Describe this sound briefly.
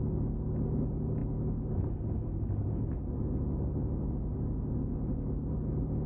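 A car's engine running steadily under tyre and road rumble.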